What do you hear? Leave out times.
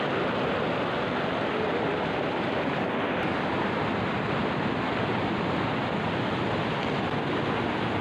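Shallow, rocky river rushing steadily over stones and small rapids.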